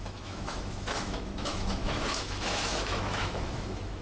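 A vinyl record being handled and put onto the turntable: a series of short rustling scrapes, the loudest a little past the middle.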